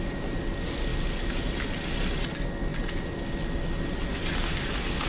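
Yew branches rustling, with a few short clicks as hand pruners snip off yew tips, over a steady low rumble.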